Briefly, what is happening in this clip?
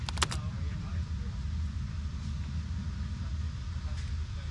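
Low rumble of an NS ICM 'Koploper' electric train running slowly into a station, heard inside the carriage.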